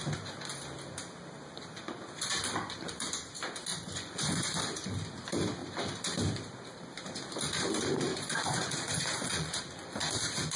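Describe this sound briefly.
Small terrier dogs whining and making short yips at their own reflection in a mirror.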